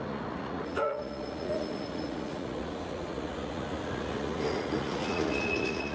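Bombardier M5000 tram running past at low speed, a steady rumble of wheels on track, with a brief loud ringing clang about a second in and a high wheel squeal over the last couple of seconds.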